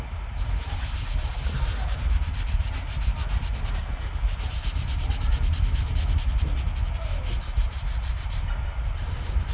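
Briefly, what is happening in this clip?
Charcoal scrubbed back and forth on drawing paper in quick strokes, coming in spells with short pauses, laying down an even layer of shading. A low rumble runs underneath.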